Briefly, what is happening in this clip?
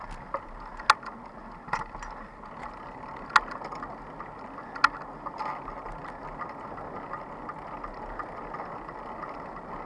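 Mountain bike rolling fast over a rough dirt and gravel trail: steady tyre and rattling noise, with frequent sharp clacks as the bike hits bumps and stones.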